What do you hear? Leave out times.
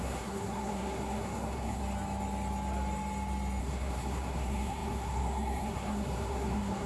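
Industrial plastic injection moulding machines running: a steady machine hum with a strong constant low tone.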